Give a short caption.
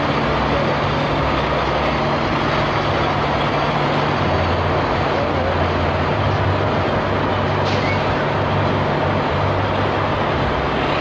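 Semi-truck diesel engine running at low speed while the tractor-trailer is manoeuvred, a steady low hum.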